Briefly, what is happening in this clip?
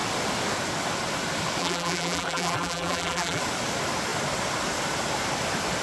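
Mountain stream pouring down a small rocky cascade into a pool.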